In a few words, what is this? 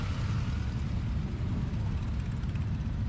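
motorcycle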